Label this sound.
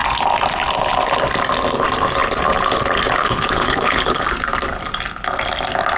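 pouring water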